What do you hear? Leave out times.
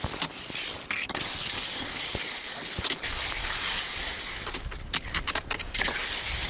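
Wooden skis scraping over the icy crust of a frozen lake, with the ski pole tips clicking against the ice.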